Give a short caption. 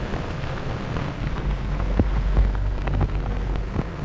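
Old film crackle and hiss: a steady hiss with irregular pops and clicks over a low hum, the noise of a worn film soundtrack.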